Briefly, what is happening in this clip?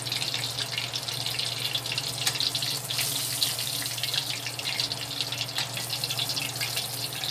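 Egg rolls deep-frying in hot oil in a stainless steel pot.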